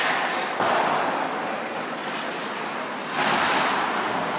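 Crowd cheering, swelling again a little over three seconds in, with a single sharp knock about a second in.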